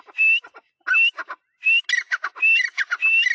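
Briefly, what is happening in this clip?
Grey francolin calling.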